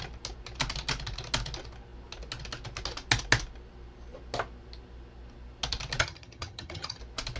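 Typing on a computer keyboard: quick runs of key clicks that thin out for about two seconds midway, then pick up again, over a faint steady low hum.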